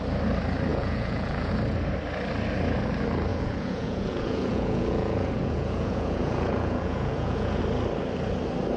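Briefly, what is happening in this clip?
Mountain rescue helicopter running steadily close by, a loud, continuous rotor noise.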